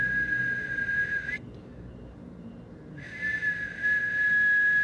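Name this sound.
whistle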